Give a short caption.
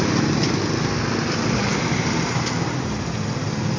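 Motorcycles and light road traffic driving over the level crossing with their engines running.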